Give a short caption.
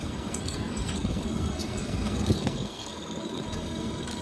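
Tannoban hydraulic lathe for bearing rings running, a steady machine hum with a thin steady whine. Sharp clicks and knocks from its loader and tooling come now and then.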